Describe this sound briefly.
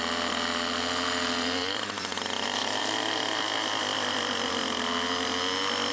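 Roothog root-cutting wheel on a powered edger running steadily while it grinds through a surface tree root, the motor's pitch sagging and recovering under the load of the cut, with a steady high whine over it.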